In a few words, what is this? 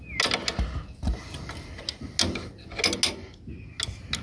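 wrench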